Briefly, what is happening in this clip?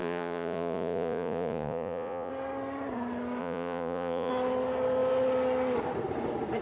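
World Rally Car's turbocharged 1.6-litre four-cylinder accelerating hard out of a corner. The engine note climbs and drops back with a string of quick upshifts.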